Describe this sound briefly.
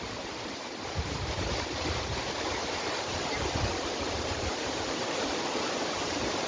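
Steady rushing of a small stream cascading over rocks in a little waterfall.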